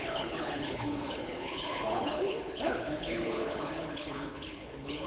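Footsteps on a tiled floor in an echoing hall, steady throughout, with people's voices in the background.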